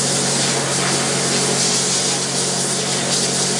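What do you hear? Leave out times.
Spray booth exhaust fan running with a steady drone and hum.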